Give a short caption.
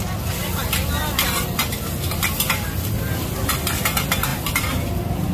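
Metal spatulas scraping and clacking on a large flat griddle pan.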